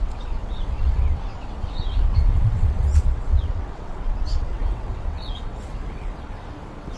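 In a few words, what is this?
bird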